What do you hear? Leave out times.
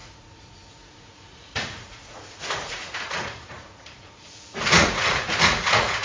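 Brush strokes scraping across a stretched canvas as oil paint goes on. A few scattered strokes come first.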